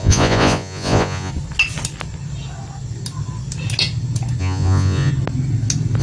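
Metal clinks and taps of a wok against a gas stove's pan support, irregular and densest in the first two seconds, with one sharp loud clink about four seconds in. Under them a low steady hum of the gas burner flame grows louder through the second half as the oil heats.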